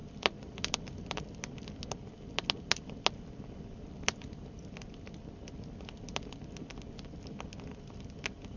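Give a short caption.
Wood fire burning: a steady low rush from the flames, with frequent sharp crackles and pops at irregular intervals.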